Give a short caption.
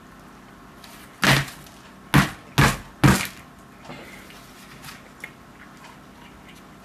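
Five sharp thumps.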